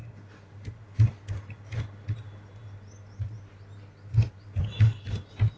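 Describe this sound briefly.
Computer keyboard being typed on, an email address being entered.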